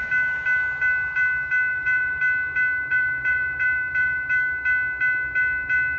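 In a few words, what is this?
crossing bell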